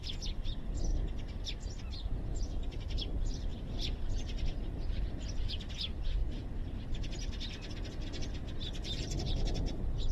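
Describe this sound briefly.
Eurasian tree sparrows chirping.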